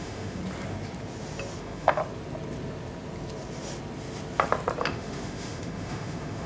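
A few short, light clicks over quiet room tone: one about two seconds in, then a quick run of four about four and a half seconds in.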